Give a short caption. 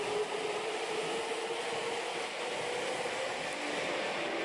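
N3000-series subway train pulling out of an underground station: its traction motor whine climbs steadily in pitch as it accelerates, over the rumble of the wheels on the rails.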